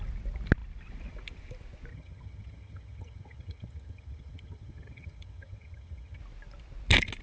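Underwater sound through a camera's waterproof housing: a steady, muffled low rumble of water movement with many faint scattered clicks. There is a sharp knock about half a second in and a louder one near the end.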